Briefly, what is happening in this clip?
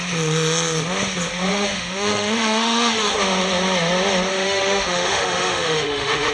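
Lada 2101 rally car's four-cylinder petrol engine, revved hard and repeatedly backed off. The pitch rises and dips over and over as the car accelerates and brakes through the slalom gates.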